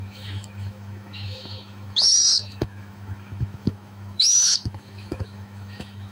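Young cockatiel giving two loud, short, shrill calls about two seconds apart, with a few faint clicks in between.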